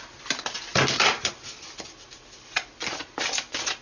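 A deck of oracle cards being shuffled by hand: a string of short, crisp card snaps and rustles, the loudest about a second in and another cluster near the end.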